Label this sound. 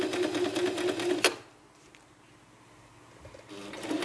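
sewing machine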